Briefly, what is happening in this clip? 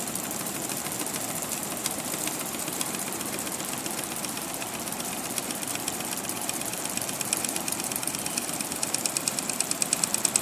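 Weeden Model 8 toy steam engine running under steam: a fast, even clatter as the flywheel spins, over a steady high hiss.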